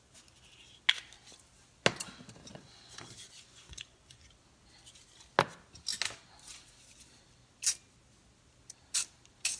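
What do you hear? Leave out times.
About ten separate sharp clicks and knocks of metal aerosol and oil cans and their caps being handled and set down on a workbench.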